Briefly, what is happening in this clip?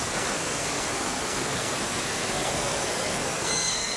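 Steady rush of falling water, with a few faint high chirps now and then.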